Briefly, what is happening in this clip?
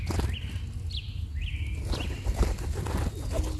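Band-tailed pigeons' wings flapping again and again as the birds land and flutter, over a steady low rumble, with small birds chirping in short high notes in the background.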